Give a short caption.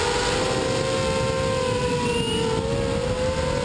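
Electric motors of a small FPV quadcopter running on a 3S LiPo in flight: several close whining pitches that waver and cross as the throttle changes. Heard from the onboard camera, with a heavy rush of wind on its microphone.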